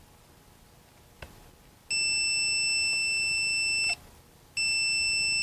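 Multimeter continuity beeper sounding a steady high-pitched beep twice, each about two seconds long, as the test probes touch pins that are connected: the beep signals a closed circuit between the probed points. A faint click comes just before the first beep.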